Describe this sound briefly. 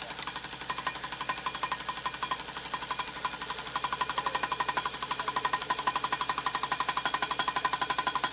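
Homemade thermoacoustic hot-air (Stirling-type) engine running.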